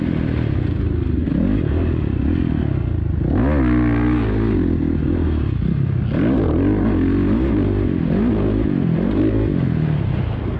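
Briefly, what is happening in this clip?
Motocross dirt bike engine heard close up from a camera mounted on the bike, its pitch rising and falling again and again as the rider opens and closes the throttle and shifts around the track.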